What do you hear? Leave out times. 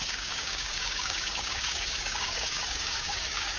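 Small creek waterfall splashing, a steady hiss of falling water.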